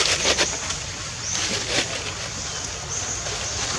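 Outdoor ambience: a few short rustling clicks near the start and again about two seconds in, over a steady background with faint high chirps recurring every second or so.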